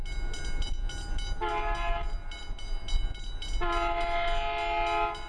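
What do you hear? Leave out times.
Diesel-hauled freight train running past, its horn sounded in several blasts: a short one.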